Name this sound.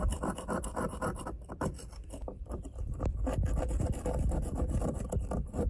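scraping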